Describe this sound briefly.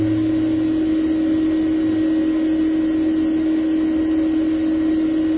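Bee vacuum motor running with a loud, steady hum at one pitch.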